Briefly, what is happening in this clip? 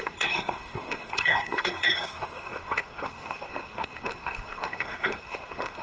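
Close-up eating sounds: a person chewing and crunching grilled food, with many small mouth clicks.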